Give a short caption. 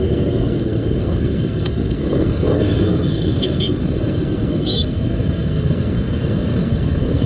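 A crowd of motorcycle engines idling together, with several bikes revving up and down.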